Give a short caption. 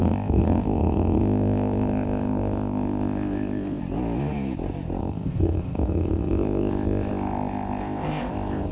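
Off-road dirt bike engine, ridden on a muddy course, revving up and down constantly as the throttle is worked.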